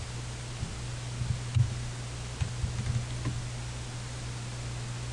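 Scattered clicks of a computer mouse and keyboard, about half a dozen, the sharpest near two seconds in, over a steady low hum.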